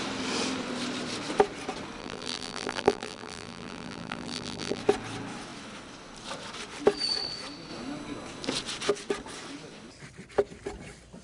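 Kitchen knife slicing through rolls of gimbap, knocking sharply on a wooden cutting board every second or two, with soft rubbing and rustling between the cuts.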